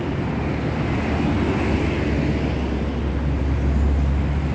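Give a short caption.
Small single-cylinder engine of a walk-behind hand tractor running steadily as the tractor is driven along, with passing street traffic behind it.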